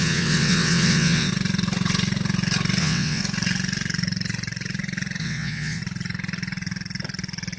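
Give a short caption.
Small youth dirt bike's engine running steadily as the bike is ridden around.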